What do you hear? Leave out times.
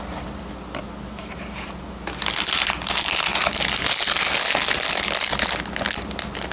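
Hands crinkling a thin plastic wrapper and unfolding a folded paper leaflet from a gacha capsule toy.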